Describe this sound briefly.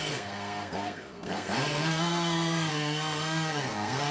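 Chainsaw running at high revs while cutting through the tree trunk.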